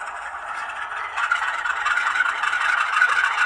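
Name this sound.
model locomotive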